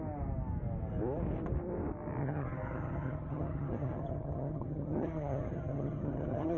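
Dirt bike engine under hard throttle, its pitch repeatedly climbing and dropping back as the rider revs and eases off.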